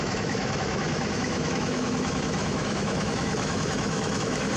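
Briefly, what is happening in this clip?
A diesel engine working in the background.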